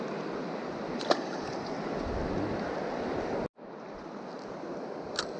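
Shallow river current rushing steadily over stones. It cuts out for an instant about three and a half seconds in and starts again, and two short sharp clicks come through, one in each half.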